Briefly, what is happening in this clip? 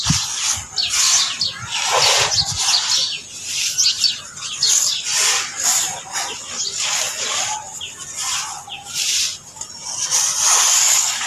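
Soft charcoal chunks crumbled by hand, the bits falling onto a heap on a cement floor in repeated gritty, crackly rushes.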